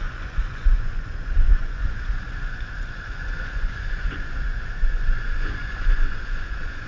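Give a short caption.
Wind buffeting the microphone on an open ship's deck at sea, with an uneven low rumble, over a steady high-pitched machinery hum.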